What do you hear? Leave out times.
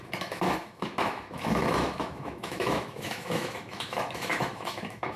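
Cardboard advent calendar box and its packaging being handled as a compartment is opened: irregular clicks, crinkles and scrapes.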